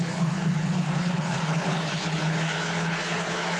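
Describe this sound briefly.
Mini stock race cars' four-cylinder engines running at racing speed around an oval, a continuous drone whose pitch rises and falls slowly as the cars come around the track.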